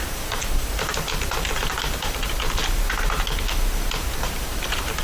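Computer keyboard typing: a quick, irregular run of key clicks as a terminal command is typed, over a low steady hum.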